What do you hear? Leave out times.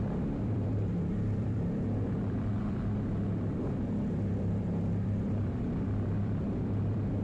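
Small airplane's propeller engines droning steadily at climb power just after takeoff, heard inside the cabin: a loud, constant low hum with a few overtones above it.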